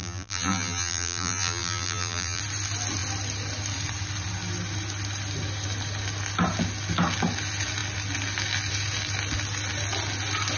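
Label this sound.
frying food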